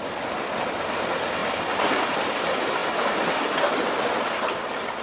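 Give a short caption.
Waves washing at the shore.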